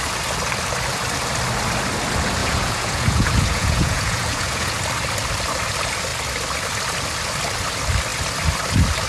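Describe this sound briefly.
Hands working in shallow pond water, with irregular small splashes and low knocks, over a steady background hiss.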